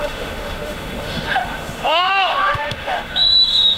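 Footballers shouting to each other across the pitch, with loud calls about two seconds in, then a referee's whistle blown once for about half a second near the end.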